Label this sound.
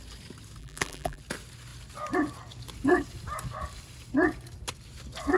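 dog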